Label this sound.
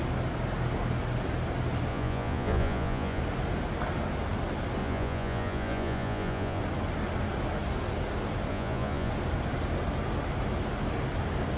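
machinery hum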